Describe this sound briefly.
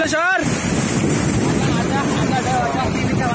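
Wind buffeting the microphone over the steady wash of surf on a beach.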